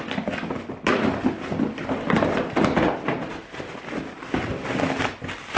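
Cardboard shipping box being torn open by hand: tape and cardboard ripping and crackling in rough bursts, with a sharp rip about a second in.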